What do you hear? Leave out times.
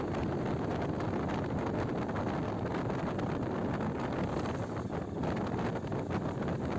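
Steady wind rush over the microphone of a Yezdi Adventure motorcycle riding at about 40–50 km/h, with the bike's 334 cc single-cylinder engine running underneath.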